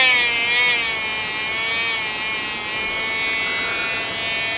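Homemade astable-multivibrator beeper driving an 8-ohm loudspeaker through a BD139 Darlington, running on only about 0.8 volt: a buzzy tone, not very fierce, whose pitch wobbles for about the first second, then holds steady as it eases a little in loudness.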